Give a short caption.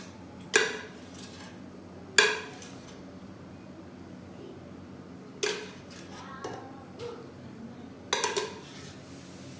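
Large stainless-steel cooking pot and spoon clanking as potato salad is knocked and scraped out of the pot into a serving bowl: a series of sharp metallic clangs, each with a short ring, spaced irregularly.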